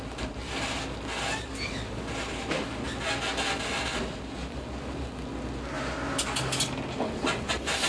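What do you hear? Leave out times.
Diesel railcar running, heard from inside the driver's cab: a steady low engine hum under the wheels clicking over rail joints.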